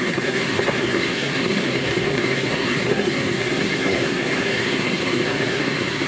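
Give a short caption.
Gehl 3410 skid steer loader's engine running.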